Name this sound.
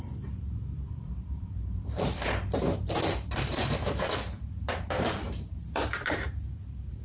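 plastic case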